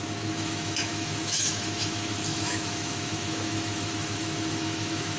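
Milk being poured into a stainless steel saucepan of cardamom tea, with a few short splashes, the loudest about one and a half seconds in. A steady low hum runs underneath.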